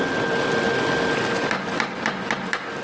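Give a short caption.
A steady machine hum with two held tones runs throughout.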